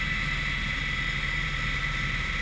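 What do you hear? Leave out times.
Helicopter in flight heard from inside the cabin: a steady drone of engine and rotors with a constant high whine over a low hum.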